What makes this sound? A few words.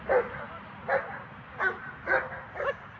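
dog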